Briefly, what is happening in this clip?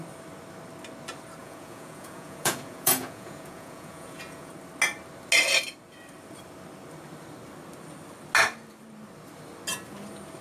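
Metal spoon clinking and knocking against an aluminium cooking pot and a frying pan as boiled rice and stir-fried vegetables are mixed together. About a dozen sharp, irregular clinks.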